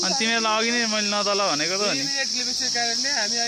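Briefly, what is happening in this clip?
A steady, high-pitched insect drone, unbroken throughout, with people talking over it.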